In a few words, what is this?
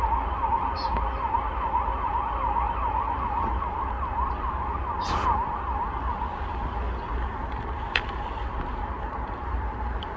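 siren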